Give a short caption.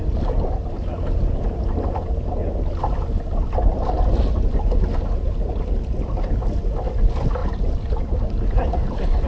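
Wind buffeting the microphone in a steady low rumble, with water lapping irregularly against a fishing boat's hull.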